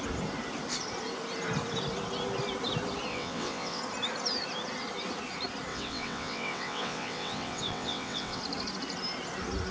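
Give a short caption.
Insects buzzing steadily around flowering plants.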